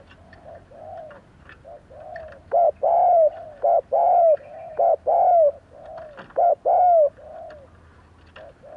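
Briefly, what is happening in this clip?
Spotted dove cooing in quick runs of short, arched coo notes.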